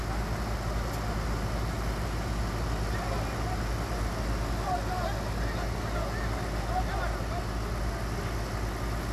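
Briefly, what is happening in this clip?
Tractor diesel engines of an IMT 542 and a Torpedo Rijeka 45 running steadily at low revs, a constant low rumble.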